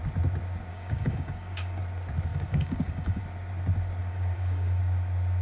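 Computer keyboard typing: irregular keystrokes and clicks, one sharper click about one and a half seconds in, over a steady low hum.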